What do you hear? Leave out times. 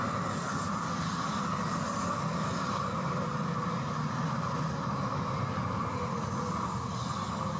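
Shinkansen bullet train passing at speed on an elevated track.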